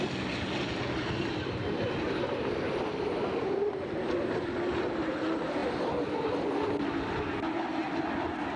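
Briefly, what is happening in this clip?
Racing hydroplanes running past at full speed: a loud, steady engine drone carried across the water, holding on with little change.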